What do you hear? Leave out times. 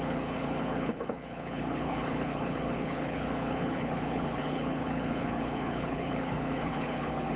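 Steady mechanical drone of a machine running.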